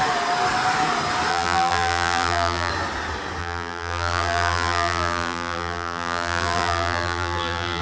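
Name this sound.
paint sprayer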